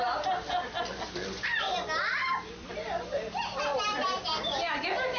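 Indistinct, overlapping chatter of several people, with high children's voices among them.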